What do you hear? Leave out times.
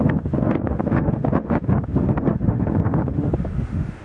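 Wind buffeting the camera microphone: a loud, gusting rumble that dips briefly now and then.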